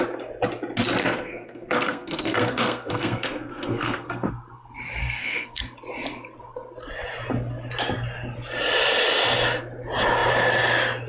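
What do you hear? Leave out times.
Paintbrush strokes on paper.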